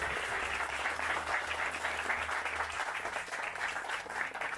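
A small crowd clapping, a round of applause that keeps going steadily and dies away at the end.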